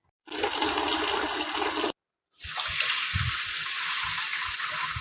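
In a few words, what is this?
water pouring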